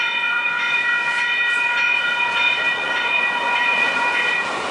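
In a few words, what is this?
light rail train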